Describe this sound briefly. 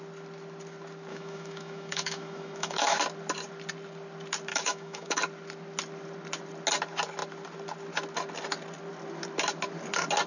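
Irregular light clicks, taps and scrapes of hands handling, pressing and fitting small cut card model parts on a cutting mat.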